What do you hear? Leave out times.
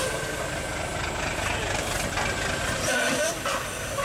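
A heavy truck's diesel engine idling steadily, with a few short knocks and clanks over it.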